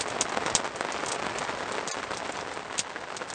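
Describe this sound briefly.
Steady rain, with many sharp drops pattering close by.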